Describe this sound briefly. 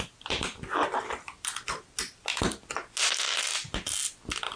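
LEGO plastic bricks being handled and snapped together by hand: a steady run of sharp clicks and snaps.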